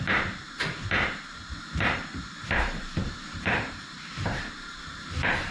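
Kitchen knife cutting a zucchini into cubes on a wooden cutting board: about nine separate sharp knocks of the blade meeting the board, irregularly spaced.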